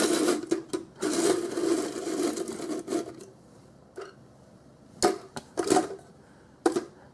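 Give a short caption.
Hollow plastic maneki-neko figurine knocked and scraped on a tiled floor: a few sharp taps.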